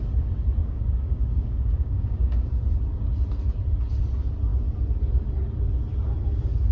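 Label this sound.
rumble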